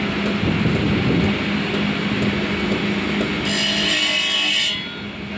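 Marble cutting saw running with a steady machine hum. About three and a half seconds in, the saw blade gives a shrill, high-pitched squeal for just over a second as it grinds against the marble slab, then the noise briefly drops before the steady running resumes.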